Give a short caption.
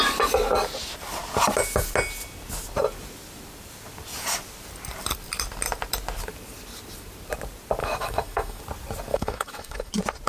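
Unpacking and handling a Marvis toothpaste dispenser: rustling and scraping of its cardboard box, and clinks and knocks of the white ceramic holder and its small metal key on a wooden table. The sounds come in bursts.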